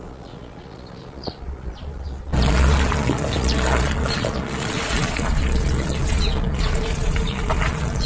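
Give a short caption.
Gloved hands mixing pieces of raw flounder and radish strips with chili, millet rice and seasonings in a large bowl: soft, wet squishing and rustling.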